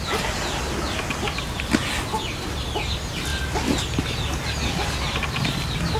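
Chickens clucking and peeping: many short, high, falling chirps scattered through the whole stretch over a low steady hum.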